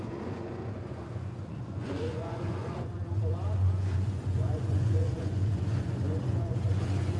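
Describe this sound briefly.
A field of dirt-track street stock race cars running as a pack, a steady low engine drone.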